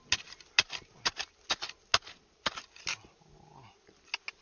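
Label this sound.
knocks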